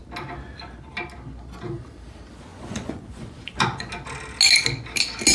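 Metal tools and small metal parts clinking and clicking as the air handler's piston metering-device fitting is worked on: a few faint ticks, then a quick run of sharper clinks about three and a half to five seconds in.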